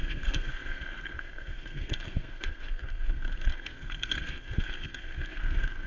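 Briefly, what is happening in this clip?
Mountain bike riding fast down a rocky gravel trail: tyres crunching over loose stones, with frequent sharp knocks and rattles as the bike hits rocks and bumps, over a steady low rumble of wind on the microphone.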